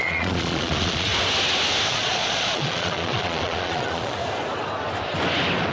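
Artillery shell exploding in a battle soundtrack: a sudden blast about half a second in, followed by a long rushing roar, and another blast near the end.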